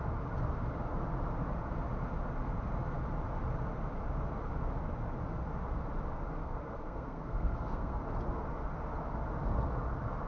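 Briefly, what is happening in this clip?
Car driving in city traffic: a steady rumble of engine and tyre noise.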